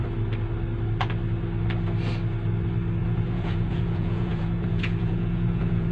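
Steady low mechanical hum from an electric appliance running in the room, with a few faint scattered clicks over it.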